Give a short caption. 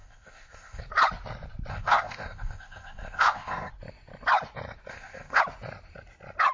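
French bulldog barking at a crab in short, sharp single barks, about ten over the stretch at irregular spacing.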